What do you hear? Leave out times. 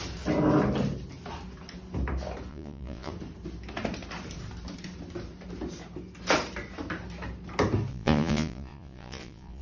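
A Pomeranian and two Dalmatian puppies playing together on a tiled floor, with scuffling, scattered clicks and knocks, and a few brief dog vocalisations.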